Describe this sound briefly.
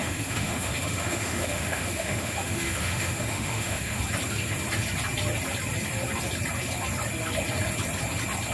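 Steady night-time forest ambience: insects calling in continuous high tones over an even hiss, with a few faint clicks of a spoon on a plate.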